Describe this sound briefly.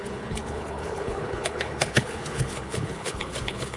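Irregular sharp clicks and taps of a small screwdriver working screws out of a laptop motherboard and chassis, with light handling and scraping of the tool and screws on the metal frame.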